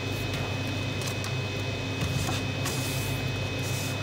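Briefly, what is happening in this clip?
Sheet of origami paper handled and folded by hand: a few faint rustles and soft crease taps over a steady background hum.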